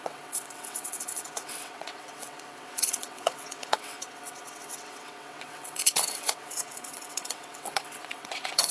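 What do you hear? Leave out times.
Small hard clicks and light rattling of metal standoffs and screws being handled and fitted into a carbon-fibre drone frame plate. They come in scattered clusters.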